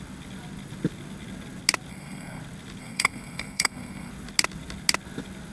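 Computer mouse clicking: five sharp, irregularly spaced clicks, with two fainter ones before and after, over a faint low hum.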